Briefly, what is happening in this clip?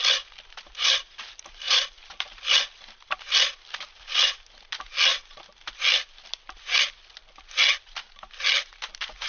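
T-handle spiral wood auger being turned by hand as it bores into a log.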